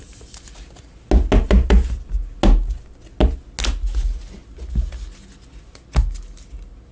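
Trading cards and a rigid plastic toploader tapped and set down on a tabletop as sharp knocks: a quick run of four about one and a half seconds in, then a few single knocks spread out.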